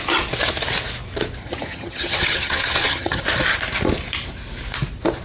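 Packing material crinkling and rustling as items are pulled from an opened shipping box, with irregular crackles and a few sharper taps, the clearest about three and a half seconds in.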